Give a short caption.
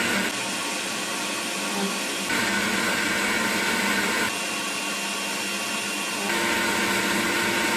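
Makera Z1 desktop CNC mill's spindle running as a 30-degree V-bit carves an epoxy block turning on the rotary fourth axis, with the vacuum extraction running: a steady hiss with a few held whining tones.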